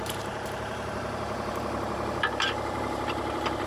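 Kubota U35 mini-excavator's diesel engine idling steadily, with two quick sharp clicks a little over two seconds in as the bucket pin is worked into the linkage.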